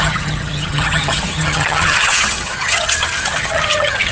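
Shallow water splashing and sloshing under bare feet wading and walking on a wet, muddy shore, with faint voices in the background.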